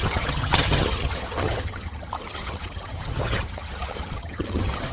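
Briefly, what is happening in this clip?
Water splashing and churning in the shallows as a hooked striped bass thrashes while being beached, with wind buffeting the microphone.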